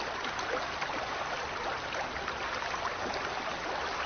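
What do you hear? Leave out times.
A small stream flowing steadily, water trickling and splashing over rocks in an even, unbroken rush.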